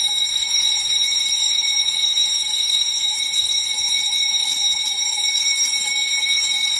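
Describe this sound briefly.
Fire alarm bell ringing loudly and continuously, set off by a smoke detector during an alarm test.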